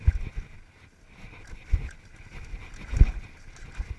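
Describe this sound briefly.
Downhill mountain bike riding over a rough dirt trail: irregular low knocks and rattles as the wheels and suspension hit bumps.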